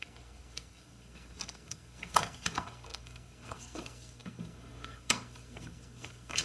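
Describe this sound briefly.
Scattered clicks and knocks of hard plastic and metal parts being handled as a small RC crawler's plastic wheel is fitted back onto its axle and fastened with a nut driver.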